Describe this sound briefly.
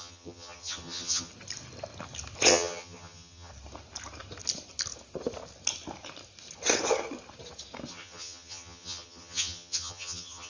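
Wet chewing and mouth clicks of a man eating rice mixed with curry by hand, with soft squishing of his fingers working the rice on a metal plate.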